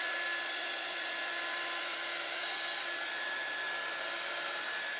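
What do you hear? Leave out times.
Small 300 W mini hot air gun running steadily, its fan blowing with a steady high tone over the rush of air.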